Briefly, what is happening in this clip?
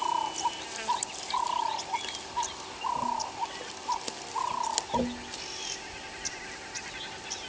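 An animal calling.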